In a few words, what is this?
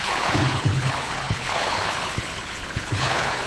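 water splashing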